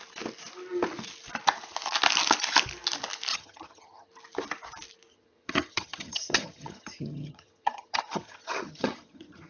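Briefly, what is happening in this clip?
Plastic shrink-wrap being torn and crumpled off sealed trading-card boxes, in several loud bursts of crinkling, with knocks and clicks from handling the boxes in between. A faint steady hum runs underneath.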